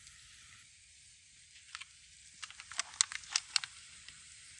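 Wood campfire crackling over a faint steady hiss, with a cluster of sharp pops about two to four seconds in; colour-flame powder packets are burning in it.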